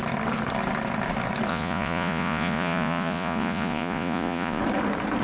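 Water streaming and splashing steadily down from a leak in the ceiling, with a low steady hum underneath.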